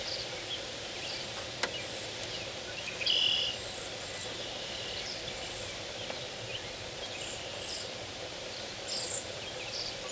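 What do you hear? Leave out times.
Marsh ambience of insects trilling high and steadily in waves, with scattered short bird chirps and a steady low hum underneath.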